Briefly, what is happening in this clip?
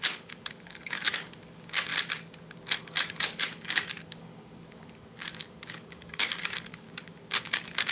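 DaYan GuHong 3x3 plastic speed cube being turned fast by hand.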